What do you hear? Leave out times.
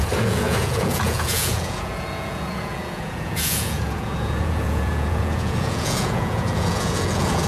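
Garbage truck pulling up and stopping.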